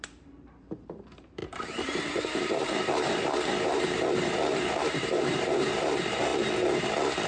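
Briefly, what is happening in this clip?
A few light clicks and knocks.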